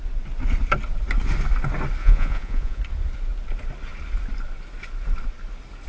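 Canoe being hauled out and swung up onto the shoulders for a portage: several knocks and rubs of the hull and gunwales, bunched about a second into the lift, then smaller clicks. A steady low rumble of handling noise runs underneath.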